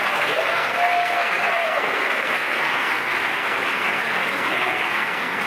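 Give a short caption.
Audience applauding steadily, with a few brief calls from the crowd.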